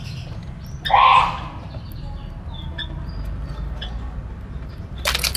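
Budgerigar's short raspy call about a second in, a few faint chirps, then a burst of scratchy rustling and clicking near the end.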